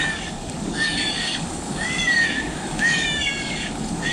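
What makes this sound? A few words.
predator call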